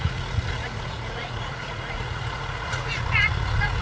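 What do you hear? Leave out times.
Four-cylinder diesel engine of a Kubota M6040SU tractor running under load while pulling a disc plough through soil.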